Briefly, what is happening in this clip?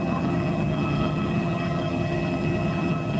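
Steady whine and roar of a parked Airbus A320's turbine, most likely its auxiliary power unit running while passengers disembark, with several high whining tones held unchanged throughout.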